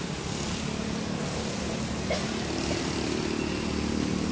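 A motor engine running steadily, its hum getting a little stronger about halfway through.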